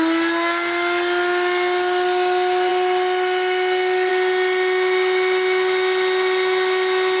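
Electric grinder's motor finishing its spin-up, then running at a steady high pitch as it grinds a grain and seed mix into feed.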